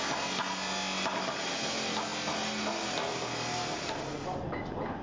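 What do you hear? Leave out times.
Hammers tapping stone paving setts into place.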